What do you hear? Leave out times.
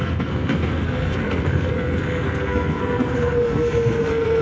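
Moscow metro train running, heard from inside the car: a steady rumble of wheels on the rails.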